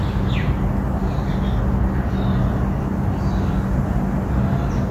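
Steady outdoor background hum: a constant low tone over a low rumble, with a few faint, short high chirps.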